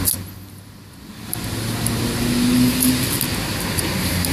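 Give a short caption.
Low steady hum of a vehicle engine.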